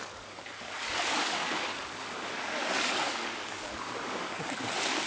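Small waves washing in at the water's edge of a pebble beach, swelling and fading about every two seconds.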